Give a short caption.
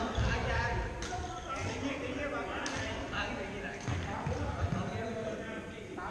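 Echoing gym sounds of doubles play on a wooden court: a few sharp racket hits and low thuds of feet on the floor, over a bed of distant voices.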